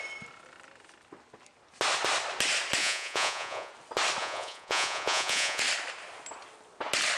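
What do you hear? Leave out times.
Handgun shots fired in quick strings with short pauses between, as a shooter runs a practical pistol stage, and steel plate targets ringing with a clang when hit.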